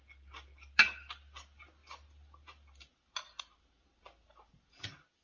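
A person chewing a mouthful of spicy raw-seafood salad close to the microphone: a run of short wet clicks and smacks, one louder about half a second in and a few more near the end, over a faint low hum that stops about halfway.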